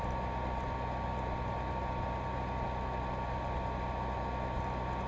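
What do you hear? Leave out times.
Steady electrical hum and hiss with a thin, unchanging high whine, holding level throughout: the background noise of the recording's microphone and computer setup.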